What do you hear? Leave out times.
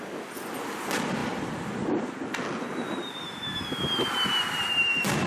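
Aerial firework shells launching and bursting, with several sharp bangs over a low rumble.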